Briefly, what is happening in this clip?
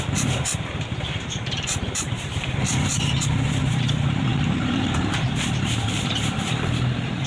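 Aerosol MAF sensor cleaner sprayed onto a sensitive mass airflow sensor in the air filter housing.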